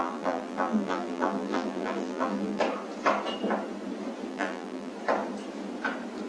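A rat moving and feeding on a pipe, making a run of light clicks and scratches, about two to three a second at first and then sparser, with a short faint high-pitched tone about three seconds in.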